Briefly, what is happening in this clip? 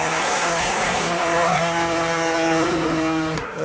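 Turbocharged car engine running under load on a chassis dynamometer, held at a nearly steady pitch while its fuel map is tuned.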